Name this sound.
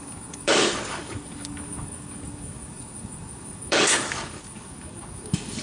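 rifle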